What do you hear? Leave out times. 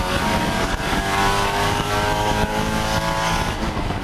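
Honda Civic Si HPD touring car's four-cylinder engine at race pace, heard from inside the stripped cabin.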